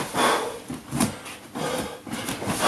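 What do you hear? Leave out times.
A man breathing hard from exercise, in and out through nose and mouth.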